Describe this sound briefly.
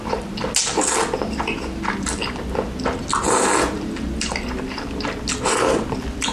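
Close-miked eating: wet chewing, lip-smacking and small clicks of spicy mie ayam noodles and bakso meatballs in sambal sauce, with several short loud slurps of noodles spread through.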